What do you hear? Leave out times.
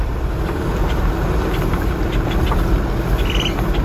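Steady low rumble of a vehicle engine idling.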